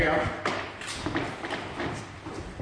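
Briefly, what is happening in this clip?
A man talking in a large hall.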